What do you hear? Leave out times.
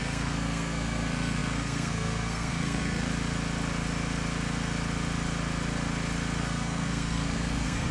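Pressure washer's small engine running steadily at a constant speed.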